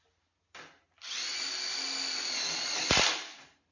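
Hilti SID 4 cordless brushless impact driver sinking a 13 mm pan-head self-drilling screw into steel stud framing: a steady high motor whine of about two seconds, ending in a short, louder burst as the screw drives home.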